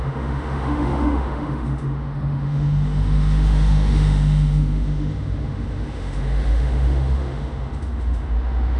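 Steady low droning rumble of a running engine, swelling louder a few seconds in.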